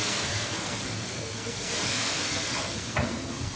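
Scallops sizzling on a hot teppanyaki iron griddle, a steady hiss that swells twice, with a short click near the end.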